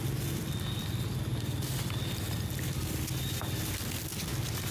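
Long-tailed macaques moving about on loose gravel: scattered light clicks and rustles at irregular moments over a steady low hum.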